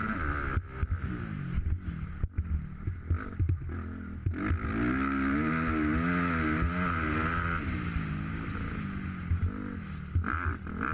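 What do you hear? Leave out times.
2004 Honda CRF250R's four-stroke single-cylinder engine running hard around a dirt motocross track, its pitch rising and falling over and over as the throttle is opened and shut through the corners and gear changes.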